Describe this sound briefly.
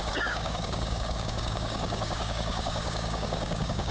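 Two-blade military utility helicopter's rotor and turbine running steadily in flight.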